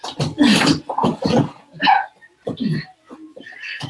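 Two wrestlers scrambling through a takedown on a padded mat: a run of sudden scuffs, thuds and short grunting breaths, loudest about a second in and again at two seconds.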